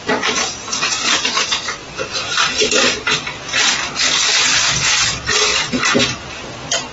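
Rustling of a paper instruction sheet and a small plastic parts bag as they are handled, in irregular bursts, followed by a single light click of the glass cover going onto the brass lamp base near the end.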